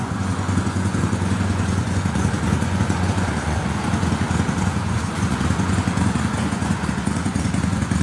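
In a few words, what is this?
engine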